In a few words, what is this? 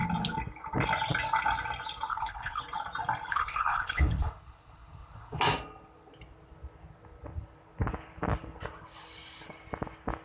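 tap water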